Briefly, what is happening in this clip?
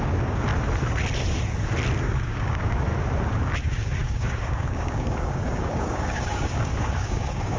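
Heavy wind rumble on the camera's microphone during a fast snowboard descent, with the board's edge hissing over the snow in repeated swells as it turns.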